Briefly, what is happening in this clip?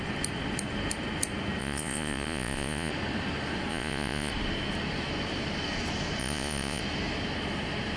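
Hair-cutting scissors snipping in two quick runs of light, crisp clicks over a steady background hum.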